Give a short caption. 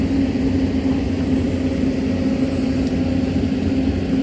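Hyundai Robex crawler excavator's diesel engine running steadily under digging load, a constant drone, as the bucket cuts and scrapes soil on a hillside.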